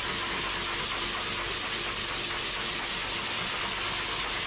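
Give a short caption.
Groomer's high-velocity pet dryer blowing a steady rush of air through its hose and nozzle onto a wet dog's coat.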